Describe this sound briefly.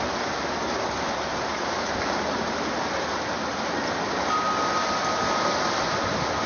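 Heavy rain falling steadily on trees and rooftops, an even hiss.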